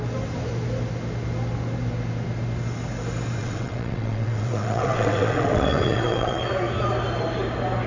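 R68 subway train starting to pull out of the station: a steady low hum, then a rising rumble and clatter of wheels and motors from about five seconds in as it gets moving, with a faint high whine.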